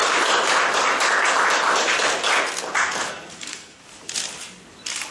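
Audience applause, a dense patter of many hands clapping that dies away about three seconds in, leaving only a few scattered clicks.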